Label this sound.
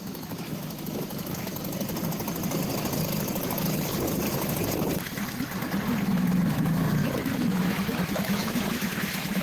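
boat engine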